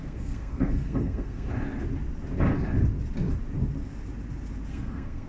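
Class 710 electric multiple unit running along the line, heard from inside the carriage: a steady low rumble from wheels on track, with a few irregular knocks and clatters, the loudest about two and a half seconds in.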